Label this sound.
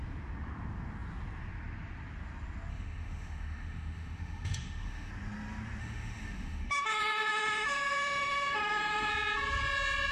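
siren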